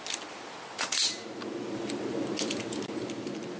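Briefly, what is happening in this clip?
Sharp clicks and snaps of a hand wire stripper working on tail-light wires.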